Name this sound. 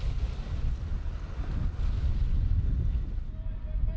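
gatling gun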